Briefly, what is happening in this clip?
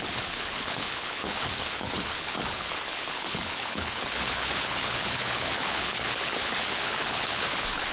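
Heavy rain falling steadily, with many separate drop strikes in the hiss.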